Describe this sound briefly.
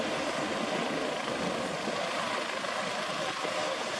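Bell 429 GlobalRanger helicopter running on the ground with its rotors turning: the steady whine of its twin turboshaft engines under the beat of the main rotor.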